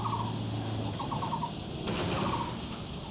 獅頭坪大橋, Emei Township - Birds and cicadas
Birds and cicadas, traffic sound, Zoom H2n MS+XY